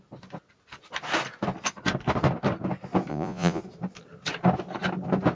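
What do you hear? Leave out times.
Plastic and metal clicks, snaps and rattles of a Roni carbine conversion kit being taken apart and refitted around a Glock-pattern gas pistol, as parts slide, latch and lock into place.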